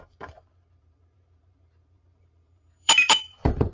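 A drinking glass clinking briefly with a short ring, about three seconds in, followed by a dull low knock. Before that, only a faint low hum.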